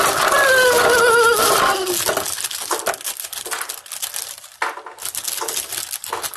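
A plastic zip-top bag crinkling as jackfruit seeds are tipped out of it, with the seeds clicking and clattering into a container. A brief high, wavering voice sounds over it in the first two seconds.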